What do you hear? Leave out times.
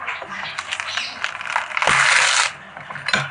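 Coconut being husked on an iron spike: a series of sharp cracks and ripping, tearing sounds as the fibrous husk is levered off in pieces.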